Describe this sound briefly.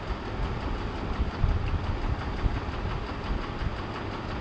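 Steady low rumbling background noise.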